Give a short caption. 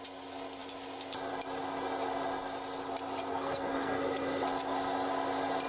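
Metal spatulas clinking and scraping on a flat-top griddle while burger patties and onions sizzle, with many sharp taps throughout.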